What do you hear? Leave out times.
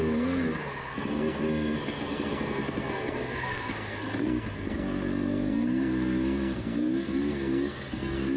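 2021 Husqvarna TE300i two-stroke single-cylinder dirt bike engine running under the rider, revving up and dropping back over and over as the throttle is worked, with a few short lulls off the throttle.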